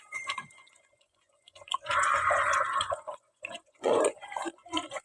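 Wooden spoon working through thick, hot chicken curry in a clay handi: wet, dripping, sloshing sounds, with one louder clunk a little past the middle.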